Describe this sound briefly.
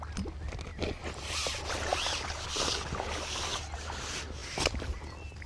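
A hooked koi carp splashing at the water's surface in bursts as it is drawn to the landing net, with a few light knocks.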